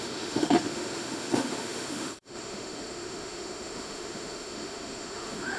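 Two short, sharp knocks about a second apart, then a steady faint hiss with a high, even whine. The sound drops out for an instant at an edit.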